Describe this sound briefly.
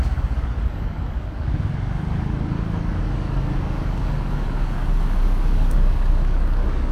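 Road traffic on a city street.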